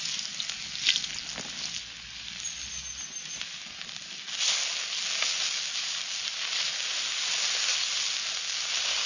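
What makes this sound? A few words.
frying food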